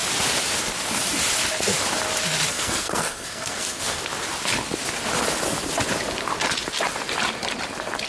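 Leaves rustling and twigs snapping as a man pushes through dense brush, then footsteps on stones at the water's edge, over the steady rush of a shallow river; many short sharp snaps and clicks, most of them in the second half.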